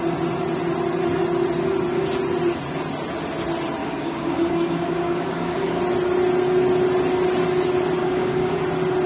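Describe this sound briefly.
Škoda 15Tr trolleybus heard from inside the cabin while driving: a steady electric whine with a lower hum and road rumble.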